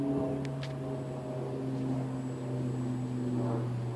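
Electric 1250 kV brushless motor and propeller of a radio-controlled Parkzone P-47 Thunderbolt running at a steady drone, its pitch wavering only slightly.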